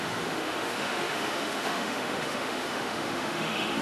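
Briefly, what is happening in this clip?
Steady outdoor rushing noise, like distant city traffic.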